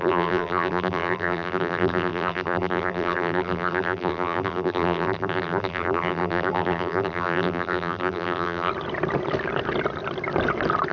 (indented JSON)
{
  "title": "Craighead Avenue Park, Glasgow, Glasgow City, UK - Hydrophone Recording of Molendinar Burn",
  "date": "2015-06-26 20:00:00",
  "description": "Underwater hydrophone recording of Molendinar Burn where it enters Craighead Avenue Park as a small waterfall.",
  "latitude": "55.88",
  "longitude": "-4.19",
  "altitude": "73",
  "timezone": "Europe/London"
}